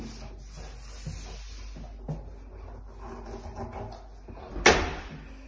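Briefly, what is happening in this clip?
Front door of a flat being handled.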